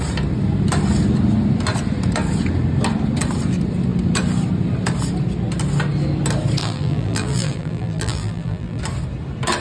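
Metal spatula-scrapers clacking and scraping on a flat steel griddle as marinated meat pieces are chopped and turned, in irregular strikes about twice a second. A steady low rumble runs underneath.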